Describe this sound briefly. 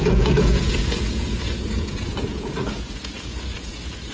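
Butter and flour sizzling in a stainless steel pot while a spatula stirs and scrapes them: a roux cooking for a cheese sauce.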